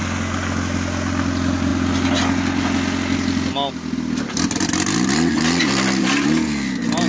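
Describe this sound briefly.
Turbocharged Honda D16 single-cam VTEC four-cylinder idling steadily.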